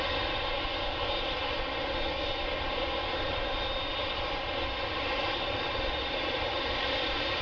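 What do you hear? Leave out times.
Boeing 747-8F freighter taxiing on its four GE GEnx turbofans.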